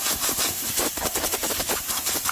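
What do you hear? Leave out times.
Compressed-air blow gun blowing a loud, continuous hiss of air over a small wooden box to blow the sanding dust off it. The hiss wavers as the box is turned in the jet.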